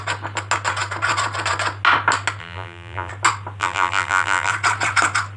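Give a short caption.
Metal spoon stirring and scraping against a bowl in quick strokes, mixing flour into butter and yogurt for a dough, in several bursts separated by short pauses, with a few sharp clinks of the spoon on the bowl. A faint low steady hum runs underneath.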